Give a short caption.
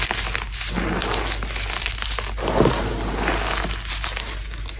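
Gloved hands squeezing and crumbling handfuls of soft pasted gym chalk: a steady crunchy crackling.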